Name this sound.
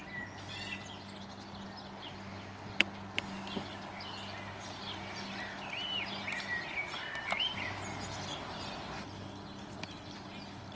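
birds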